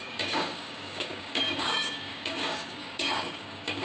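Long metal spatula scraping and knocking against a metal wok while stirring thick semolina halwa, with a string of sharp clanks that ring briefly, about one every half second to second.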